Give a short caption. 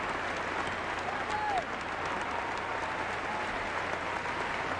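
A large theatre audience applauding, steady sustained clapping from a full house that holds at one level throughout.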